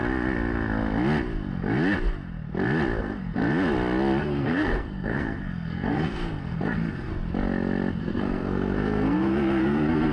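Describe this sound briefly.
Yamaha YZ250F four-stroke single-cylinder motocross bike engine revving hard, its pitch climbing and dropping again and again as the throttle opens and closes.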